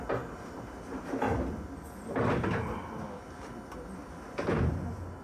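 A few separate knocks and thumps, like a door being opened and shut, in the cab of a stopped electric train. The loudest thump comes about four and a half seconds in.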